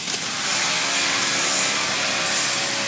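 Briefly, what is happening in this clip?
Steady street traffic noise, with motor vehicles running and passing.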